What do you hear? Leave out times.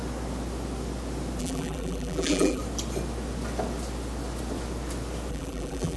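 A few short clinks of brushes knocking against a ceramic plate.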